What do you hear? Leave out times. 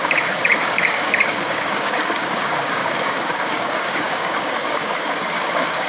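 Steady rush of flowing water, with a nightingale singing four short bursts of rapidly repeated high notes spread through.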